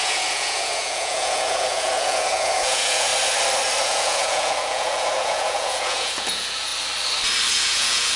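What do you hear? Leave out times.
Abrasive cut-off saw grinding through new steel locomotive boiler tubes: a steady, harsh hiss with a humming whine.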